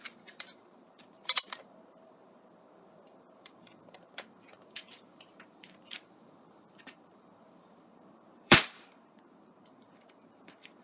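A Crosman American Classic multi-pump pneumatic air pistol fires a single .177 pellet about eight and a half seconds in, one sharp crack. A few fainter clicks come about one and a half seconds in.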